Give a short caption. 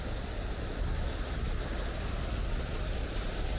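Steady outdoor ambience: an even rushing noise with a deep rumble.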